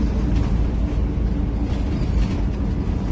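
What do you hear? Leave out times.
Flxible Metro bus's Detroit Diesel engine running under way, heard inside the passenger cabin, with its exhaust tip missing.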